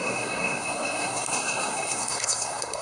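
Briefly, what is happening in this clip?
Camcorder lens mechanics heard through the built-in microphone while zooming.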